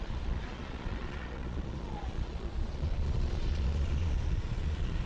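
Wind buffeting an action camera's microphone during a bike ride: a steady low rumble, with a brief louder noise near the end.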